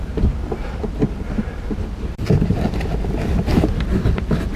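Scattered soft knocks and rustles of hands handling a plastic RV toilet at its base, with one sharper knock about two and a half seconds in.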